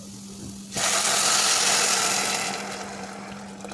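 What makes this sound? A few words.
rice pot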